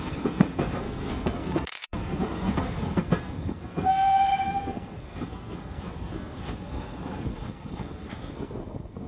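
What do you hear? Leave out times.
BR Standard Class 4 2-6-4T tank engine working its train away, heard from a carriage window: rhythmic exhaust beats over the rumble and clatter of the carriage wheels on the rails.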